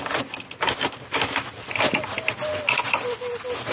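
Irregular light clicks and metallic knocks as a screw-type jack stand's threaded post is worked by hand under the car. A faint wavering thin tone runs through the middle.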